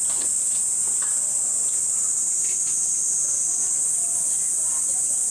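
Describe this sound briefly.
Steady high-pitched chorus of crickets, with a few faint clicks.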